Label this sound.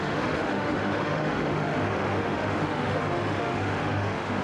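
ship launch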